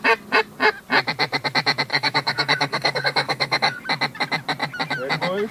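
Hunters' hand-blown waterfowl calls working a circling flock. A few separate honking notes come first, then a long fast run of even notes, about ten a second, which breaks off briefly and stops near the end.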